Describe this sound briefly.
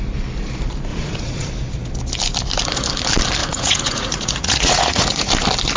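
Foil wrapper of a trading-card pack crinkling as it is torn open by hand.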